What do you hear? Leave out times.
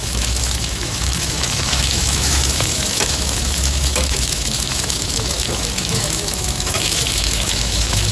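Pancakes sizzling steadily in oil on a flat iron griddle.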